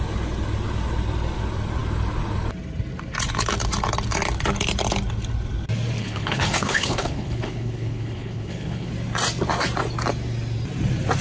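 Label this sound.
crushed objects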